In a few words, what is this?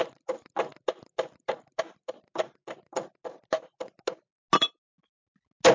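ratchet wrench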